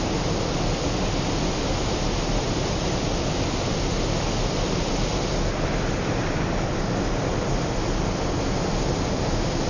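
Water pouring over a concrete dam spillway and churning in the pool below: a loud, steady rush.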